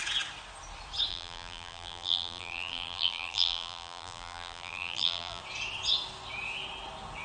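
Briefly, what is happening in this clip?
Small songbirds chirping.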